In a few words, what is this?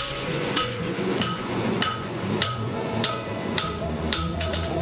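anvil hammering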